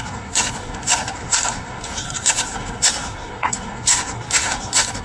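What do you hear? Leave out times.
Plastic bag crinkling and rustling as green onions are handled.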